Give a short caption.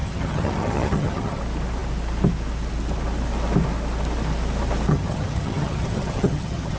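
Heavy rain beating down, heard from inside a car, over a steady low hum.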